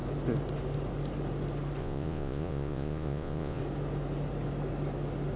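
Steady low background hum with an even hiss: room tone between spoken sentences.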